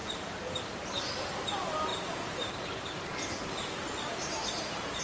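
Outdoor ambience: a steady background hiss with a small bird chirping in a quick, regular run of short high notes, and a few other faint bird calls.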